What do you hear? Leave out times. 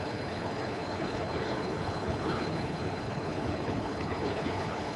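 Passenger train coaches rolling at low speed, heard from an open coach door: a steady rumble of wheels on the track.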